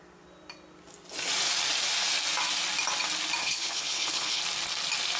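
Boiled potato cubes dropped into hot oil in a kadai, which is quiet at first and then breaks into a loud, steady sizzle about one and a half seconds in. Clinks and scrapes of the metal ladle against the pan are scattered through the sizzle.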